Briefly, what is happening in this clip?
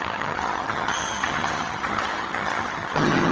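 Table tennis rally: the celluloid ball clicking in quick alternation off the paddles and the table, several strokes ringing briefly.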